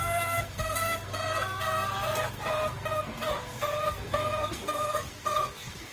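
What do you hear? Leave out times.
Backyard chickens clucking.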